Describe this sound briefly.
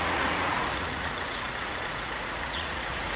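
Road vehicles passing.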